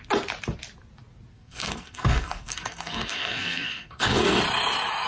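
Crinkly cross-stitch kit packaging being handled: irregular crinkles and crackles, a short pause, then a longer rustle about four seconds in.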